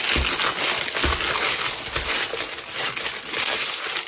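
Crinkly packaging crackling and tearing as it is handled and pulled open by hand, after being slit; the noise dies away near the end.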